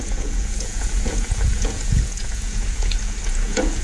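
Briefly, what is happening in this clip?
Battered carp pieces deep-frying in hot oil at 375°F in a two-basket electric deep fryer, bubbling and crackling steadily.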